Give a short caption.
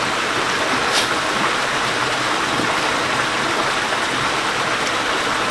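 Steady rush of flowing water.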